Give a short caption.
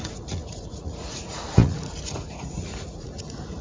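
Scattered metallic clinks, taps and knocks, some in short clusters, as a steel wiper motor and linkage assembly and hand tools are handled on a car's sheet-metal hood.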